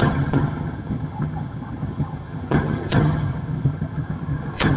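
Aerial fireworks shells bursting, about five sharp bangs spread through a few seconds, the loudest a little after the start, about three seconds in and near the end, each trailing off in a short rumble of echo.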